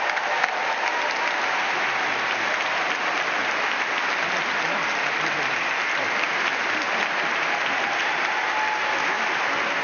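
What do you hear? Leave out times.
Large audience applauding steadily.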